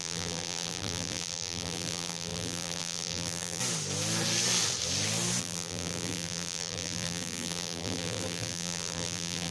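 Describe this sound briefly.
Villager BC1900X two-stroke petrol brush cutter running at high revs while it cuts tall, dense grass.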